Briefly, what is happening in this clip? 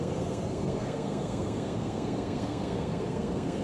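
E5-series Shinkansen train pulling into the platform and slowing to a stop, a steady rush of running noise.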